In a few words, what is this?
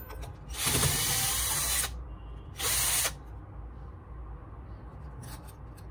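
power tool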